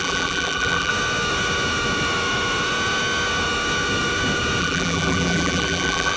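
FPV racing quadcopter's electric motors and propellers whining steadily in flight, with a rush of air noise, heard close up from the drone's own camera; the whine rises slightly in pitch near the end.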